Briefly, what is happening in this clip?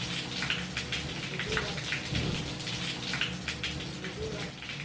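A dark fizzy soft drink poured from a plastic bottle into a glass, the carbonation fizzing with a dense crackle throughout.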